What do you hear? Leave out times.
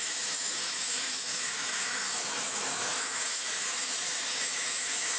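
Flame of a cast iron spray-welding torch hissing steadily while preheating a cylinder head's combustion chamber before spray welding.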